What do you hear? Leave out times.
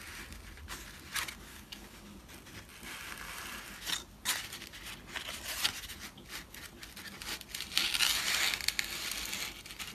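Paper pages of a small hand-made concertina sketchbook being unfolded, folded back and slid about on a wooden table: scattered rustles and light ticks of paper, with a few longer swishes as whole sections are opened out.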